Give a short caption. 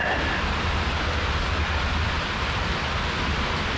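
Shallow creek water running steadily over shale.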